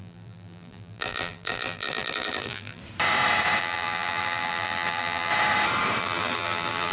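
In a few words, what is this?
heat gun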